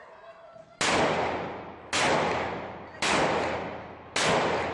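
.30 bore (7.62×25mm Tokarev) pistol fired four times into the air, shots about a second apart. Each shot is a sharp crack that dies away in a long echo.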